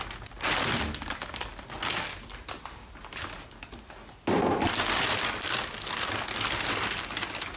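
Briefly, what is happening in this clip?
Clear plastic vacuum-storage bags crinkling as they are handled.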